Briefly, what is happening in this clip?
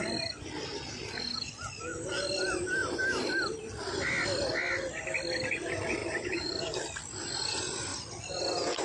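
Birds calling and chirping around a pond, several different calls overlapping.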